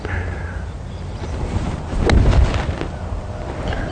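Eight iron striking a golf ball off a low tee: a single sharp crack of the club hitting the ball, a little over two seconds in.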